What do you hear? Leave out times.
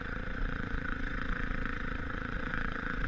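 Honda CRF450 motocross bike's four-stroke single-cylinder engine running and being ridden around a dirt track, heard from a helmet-mounted camera.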